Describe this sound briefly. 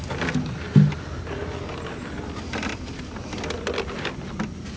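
A fishing net and its rope hauled by hand over the side of a wooden boat.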